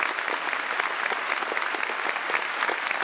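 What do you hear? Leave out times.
Audience applauding: a few scattered claps.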